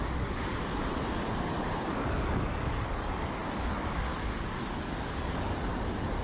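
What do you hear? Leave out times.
Surf washing onto a sandy beach, with wind buffeting the microphone in a steady rumble.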